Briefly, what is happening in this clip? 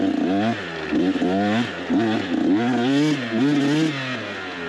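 KTM 125 SX two-stroke single-cylinder dirt bike engine under riding load, revving up and dropping back again and again as the throttle is opened and chopped, with brief dips where it is let off.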